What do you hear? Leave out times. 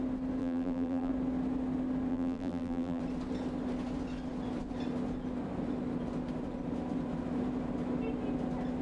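Volvo B7TL double-decker bus with a ZF automatic gearbox, heard from on board: a steady drivetrain whine over a low engine rumble.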